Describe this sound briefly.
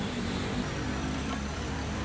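Street traffic: vehicle engines running close by.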